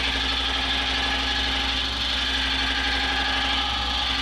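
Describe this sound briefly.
Scroll saw running steadily while its reciprocating blade cuts into a small wooden board.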